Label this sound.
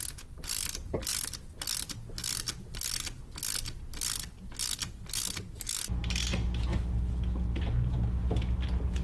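ratchet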